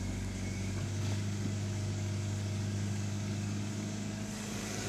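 Honda Civic coupe's four-cylinder engine idling just after a cold start, idling high and running rough, its note shifting a little about a second in. The owner blames a dirty idle air control valve.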